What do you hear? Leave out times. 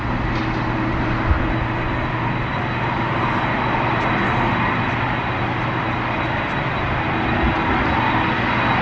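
Airbus A310-300 jet engines running with a steady roar and a high, steady whine as the airliner rolls along the runway, with gusty wind rumbling on the microphone.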